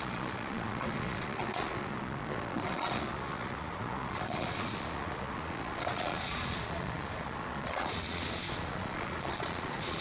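German Shepherd dog chewing and tearing at a dried palm frond: irregular sharp cracks and crunches of dry plant material, one every second or so, the loudest about eight seconds in.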